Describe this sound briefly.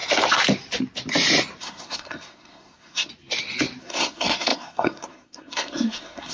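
Cash envelopes and bills being pulled out of a budget binder: paper rustling and handling in irregular bursts.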